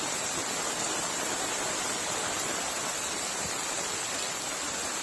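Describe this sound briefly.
Floodwater rushing by in a steady, unbroken wash of water noise.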